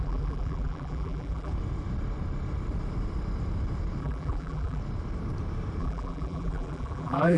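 Steady wind and road rumble while riding a Husqvarna Svartpilen 401 motorcycle at an even cruise, with its 399cc single-cylinder engine running underneath, unchanging throughout.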